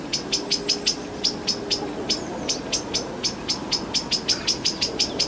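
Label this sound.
chirping animal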